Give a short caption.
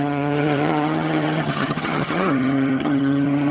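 Rally car engines at high revs, one car after another, each accelerating hard with rising pitch and gear shifts. The sound changes abruptly a few times as it switches from one car to the next.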